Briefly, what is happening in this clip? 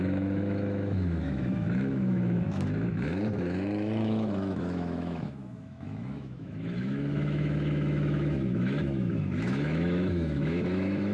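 Hill-climb race car's engine revved while standing still.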